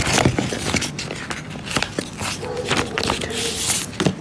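Hands handling a coin's card and plastic blister pack: irregular crinkling and sharp clicks of plastic and card.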